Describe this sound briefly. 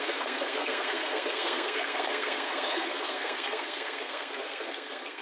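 Water trickling and splashing steadily, like a small stream or pond waterfall, with scattered faint short bird chirps.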